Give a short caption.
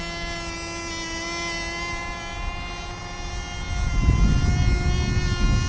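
Cox TD .010 miniature glow engine buzzing with a thin, high, mosquito-like whine as the model airplane flies overhead, its pitch slowly rising and falling as the plane passes. Four low rumbling bursts, louder than the engine, break in along the way.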